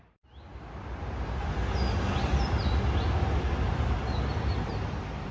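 Outdoor ambience: a loud, deep rumble of noise that swells through the middle and eases off, with several short, high bird chirps over it.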